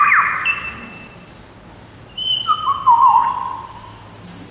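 Male superb lyrebird mimicking a camera shutter: two short bursts of the imitation, one at the start and another about two and a half seconds in. Each has a quick falling glide and a held high whistle-like note. Played back from a nature documentary through a lecture hall's loudspeakers.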